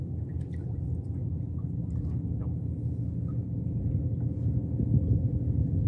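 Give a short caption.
Small wooden river boat's engine running steadily, a low even hum.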